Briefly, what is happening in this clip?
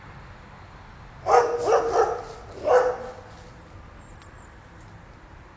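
A dog barking in short runs.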